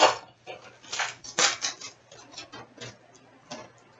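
Hockey trading cards being flipped through by hand: a run of short, irregular, soft rustles and clicks of card sliding on card.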